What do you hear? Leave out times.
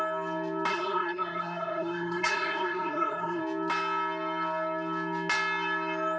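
Large church bell swinging and ringing, heard close up in the belfry.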